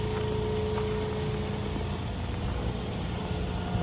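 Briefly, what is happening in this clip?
Resort Shirakami train standing at the platform with its engine running, a steady low rumble with a faint hum.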